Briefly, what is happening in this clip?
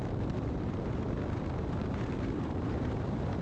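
Loud, steady rush of airflow and engine noise from a light aircraft in flight, heard from a camera mounted under the plane, with the wind buffeting the microphone in a deep rumble.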